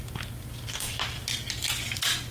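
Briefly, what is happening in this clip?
Hands handling cardstock and a roll of double-sided tape: a string of about ten short, sharp clicks and crackles.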